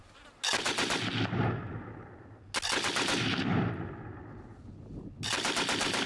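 Machine gun firing three short bursts of automatic fire about two seconds apart, each a rapid string of about seven shots with a trailing echo.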